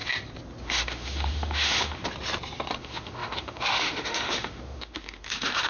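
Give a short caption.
Hands handling a plastic phone case and its packaging.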